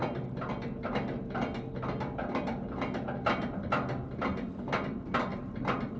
United Kingdom - King Harry Ferry
King Harry Ferry travelling across the river Fal
OKTAVA M/S + Cheap D.I.Y Contact Mic
Cornwall, UK